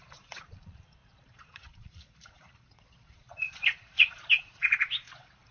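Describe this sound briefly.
Bird calls.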